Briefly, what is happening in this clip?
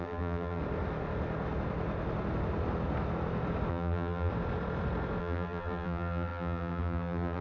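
KTM RC 390's single-cylinder engine and exhaust under way, pulling away and accelerating through the gears.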